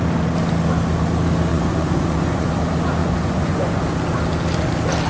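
Low, steady drone of a passing bulk carrier's engine, a continuous hum that weakens near the end.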